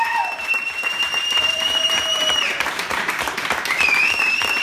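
Crowd applauding, with two long shrill sounds held on one high pitch over the clapping, the first lasting about two and a half seconds and the second starting about four seconds in.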